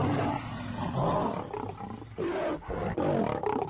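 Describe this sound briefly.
African lion roaring in repeated bouts.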